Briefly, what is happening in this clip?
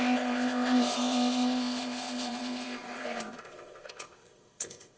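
A Craftsman 15-inch, one-horsepower drill press running while drilling a metal bar.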